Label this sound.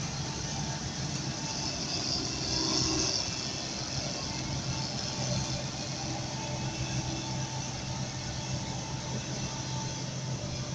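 combine harvester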